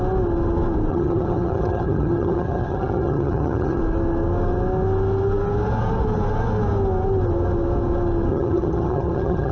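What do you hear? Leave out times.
Engine of a winged Restrictor-class dirt-track sprint car, heard from the cockpit, running hard over constant loud road noise.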